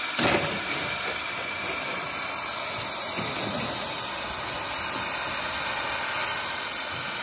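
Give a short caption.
Small narrow-gauge steam locomotive hissing steadily as steam escapes.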